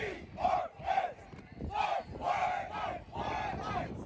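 A football team shouting together in unison during warm-up drills: a string of about seven short, loud group shouts.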